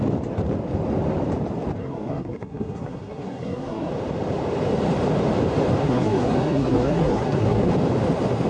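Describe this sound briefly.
Passenger train running along the track.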